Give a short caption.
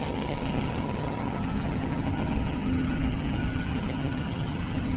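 Heavy diesel construction equipment, a semi dump truck and excavators, running steadily with a low rumble.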